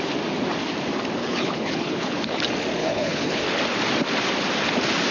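Ocean surf breaking and washing up a sandy beach, a steady rushing wash of waves, with wind buffeting the microphone.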